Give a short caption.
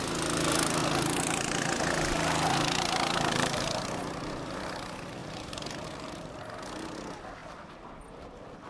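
Rallycarts' small engines running and revving as the karts drive past close by, the pitch rising and falling with each pass.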